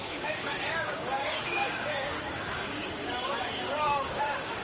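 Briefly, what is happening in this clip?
Busy street noise: voices chattering and vehicle horns tooting briefly a few times.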